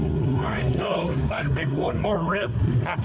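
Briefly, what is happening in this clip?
Boosted drag-race Mustang engine held at steady revs.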